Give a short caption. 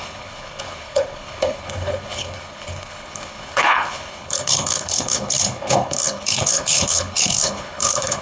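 Hand-worked mechanisms of a 1930s Remington-built Remie Scout portable typewriter.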